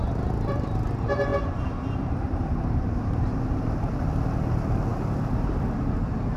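Steady street traffic noise, motor vehicles running past. A short horn toot comes about a second in.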